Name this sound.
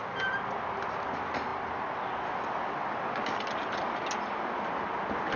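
ambient noise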